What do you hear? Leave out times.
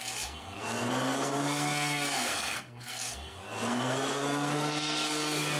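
Harbor Freight 4-inch Mighty-Mite table saw's small motor and diamond blade cutting a 1/16-inch FR4 circuit board.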